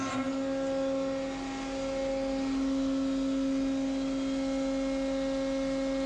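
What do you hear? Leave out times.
Electric motor of a printing press's hydraulic pump unit running with a steady, even hum.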